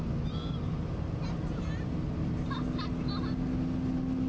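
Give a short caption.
In-cabin sound of a 1988 Peugeot 405 Mi16's 16-valve four-cylinder engine running steadily at motorway speed, with tyre and road noise underneath.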